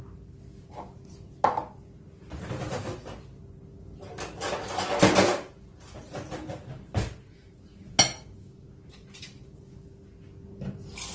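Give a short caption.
Kitchen utensils and dishes being handled: scattered sharp knocks and clinks.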